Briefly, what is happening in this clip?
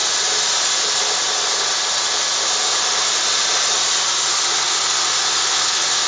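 Gelcoat spray guns hissing steadily as they spray.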